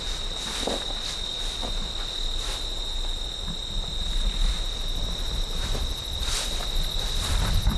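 Insects trilling steadily in a continuous high-pitched chorus, with a low rumble underneath that grows louder near the end.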